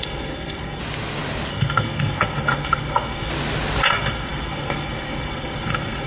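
Light clicks and taps of small hard parts being handled and fitted together, scattered over a couple of seconds, with a sharper double click about three and a half seconds in, over a low steady hum.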